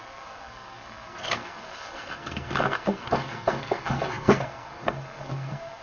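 A one-handed bar clamp being ratcheted tight onto a wooden hammer handle. There is a single click, then a second later a quick run of small clicks and clacks lasting about two seconds.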